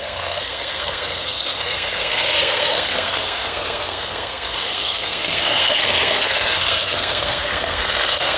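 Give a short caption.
A string of short, abruptly cut clips of small-machinery noise, with brief silent gaps between some of them.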